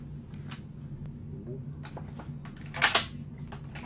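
Plastic takeout containers and lids being handled: a few light clicks, a loud crackle about three seconds in and a sharp snap near the end, over a low steady hum.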